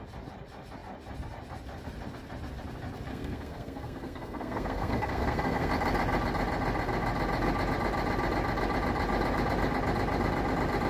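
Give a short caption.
Detroit Diesel Series 60 inline-six diesel cranking on its starter in the cold: a long run of even compression pulses.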